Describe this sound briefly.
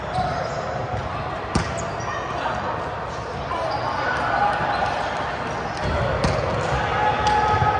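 Many overlapping voices talking and calling across a large, echoing gym, with scattered sharp slaps and thuds of volleyballs being hit and bouncing on the hardwood floor.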